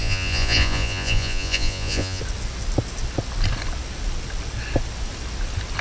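Irregular light clicks and knocks over a low rumble: handling noise as an angler wading in a creek brings a trout to a landing net.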